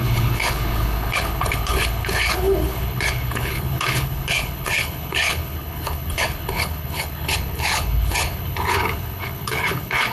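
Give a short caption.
Metal spoon stirring and scraping coarse semolina as it dry-roasts in a metal pan: a quick, uneven run of scrapes and clicks.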